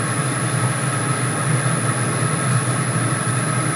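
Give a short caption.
VFD-driven CNC router spindle running steadily at low speed, about 1,400 rpm against 500 rpm requested.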